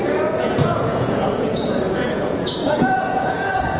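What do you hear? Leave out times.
Basketball game sounds echoing in a gymnasium: spectator voices and chatter, a ball bouncing and sneakers squeaking on the court floor.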